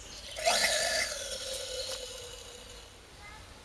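Gummy bear pushed with tongs into a hot glass test tube: a sudden hiss about half a second in, with a whistling tone that slides slightly down in pitch and fades over about two seconds. The bear gets stuck partway down the tube instead of dropping into the molten potassium chlorate.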